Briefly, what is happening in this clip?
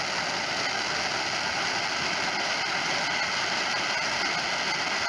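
Ground-mounted firework wheel's spark fountains burning.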